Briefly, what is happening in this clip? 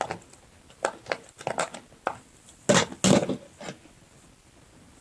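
Scattered soft pops as fingers press the bubbles of a silicone pop-it fidget.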